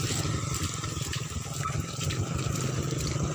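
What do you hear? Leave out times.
Small motorcycle engines running at low speed while riding through deep mud, a steady engine note.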